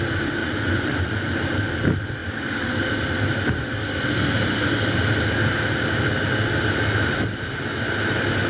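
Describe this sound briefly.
Steady tyre and wind noise of a car driving along a street, picked up by a camera mounted low on the outside of the car.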